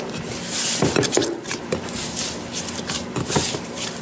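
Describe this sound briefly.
Hands kneading a soft dough in a glass bowl: irregular squishing and knocking at uneven intervals.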